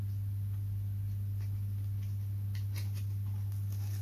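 Steady low electrical hum, mains-type, with one overtone above it. A few faint light ticks come between about one and a half and three seconds in, as a vinyl sticker is pressed onto a foam model fuselage.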